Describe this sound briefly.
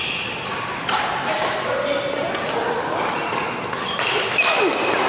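Badminton rackets striking a shuttlecock during doubles rallies, sharp cracks at irregular intervals echoing in a large hall, with short high squeaks of shoes on the court mat in the later part.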